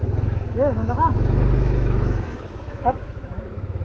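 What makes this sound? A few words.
scooter engine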